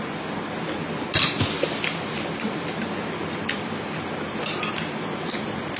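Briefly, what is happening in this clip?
Metal spoon and fork clinking and scraping against a ceramic bowl as the food in broth is stirred and scooped. Scattered sharp clinks.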